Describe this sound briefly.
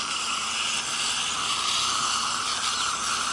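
Ultrasonic dental scaler and suction tube running together during scaling of heavy tartar.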